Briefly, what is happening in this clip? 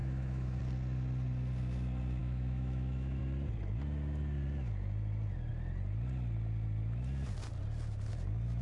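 Honda CB650R's inline-four engine running at low, steady revs as the motorcycle climbs a steep grade slowly.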